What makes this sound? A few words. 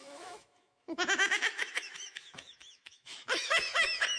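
laughter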